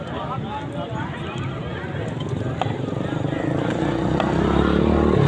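Distant voices with a low engine rumble of a passing vehicle that swells toward the end, then a sharp crack of a cricket bat hitting the ball hard near the end, the strike that goes for six.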